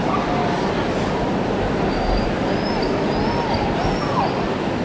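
Steady hubbub of a large indoor show hall: a crowd chattering in the background, with a few faint high squeaks about two to four seconds in.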